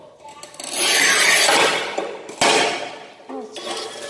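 Manual push tile cutter's scoring wheel rasping along a tile for about a second and a half, then one sharp crack about two and a half seconds in as the tile snaps along the score line.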